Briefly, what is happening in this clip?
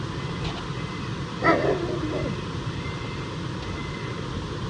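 Steady rush of creek water spilling over a small weir.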